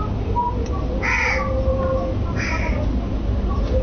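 A bird calling twice, two short harsh calls about a second and a half apart.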